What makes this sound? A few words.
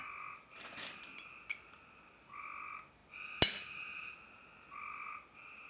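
hammer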